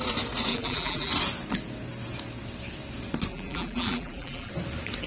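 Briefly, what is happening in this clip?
Utility knife slicing through packing tape on a cardboard box: scratching and scraping of the blade along the tape and cardboard.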